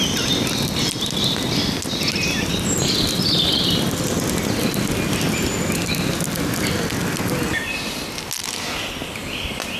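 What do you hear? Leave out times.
Wood fire crackling with scattered sharp pops over the low steady rush of the flames, while birds call in the background.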